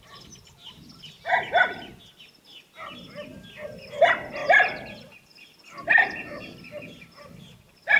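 Dog barking in short runs of one to three barks, about eight barks in all, with faint bird chirps behind.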